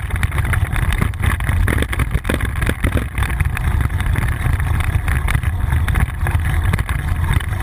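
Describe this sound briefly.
Wind buffeting and road vibration on a bicycle-mounted GoPro camera as the bike rides along: a loud, steady low rumble with scattered knocks and rattles from bumps in the road.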